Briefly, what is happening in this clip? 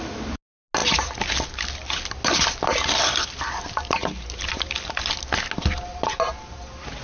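A metal spoon clinking and scraping against a stainless steel bowl in irregular strokes while raw pork rib pieces are stirred with seasoning.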